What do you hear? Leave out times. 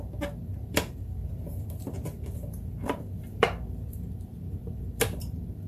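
Hard plastic and metal clicks and knocks as the hinged bottom cover on the free arm of a vintage Kenmore convertible sewing machine is handled and swung open, over a steady low hum.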